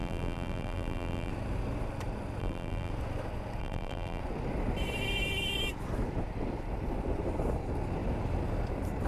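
Wind rushing over the microphone and motorcycle engine and road noise while riding at speed. A vehicle horn sounds once for about a second, around five seconds in.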